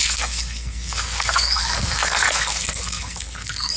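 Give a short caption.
Water trickling and splashing in a flooded rice paddy.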